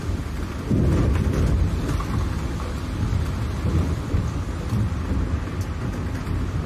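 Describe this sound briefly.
London bus's engine and road noise heard from inside the cabin.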